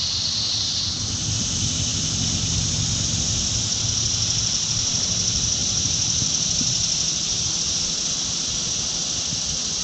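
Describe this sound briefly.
Steady, high-pitched chorus of summer insects, its pitch stepping up and down a few times, over a low rumble of flowing creek water.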